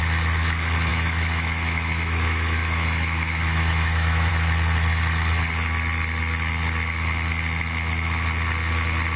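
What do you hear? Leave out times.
Paramotor engine and propeller running steadily in flight, a constant loud drone with no change in throttle.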